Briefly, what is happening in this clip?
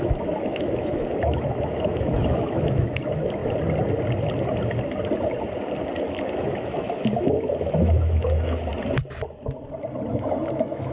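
Underwater ambience over a coral reef: a steady muffled water noise with scattered faint clicks and a few stronger low bubbling rumbles.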